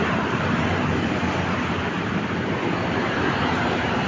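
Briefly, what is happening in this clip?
Steady road traffic noise, a continuous wash of passing vehicles without distinct events.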